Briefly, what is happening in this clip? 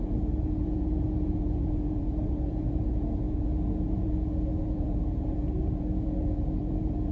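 A ferry's diesel engines running steadily, heard on board as a constant low drone with an unchanging hum.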